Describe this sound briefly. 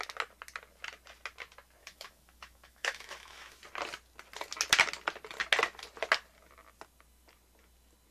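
Clear plastic doll packaging crinkling and rustling as it is handled and pulled open, in irregular bursts with quiet pauses between them.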